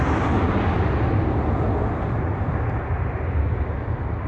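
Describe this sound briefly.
Low, continuous rumble of a Boeing 747-400F's four jet engines on final approach, heard from a distance.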